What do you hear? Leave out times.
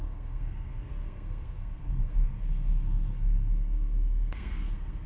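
Inside a moving taxi.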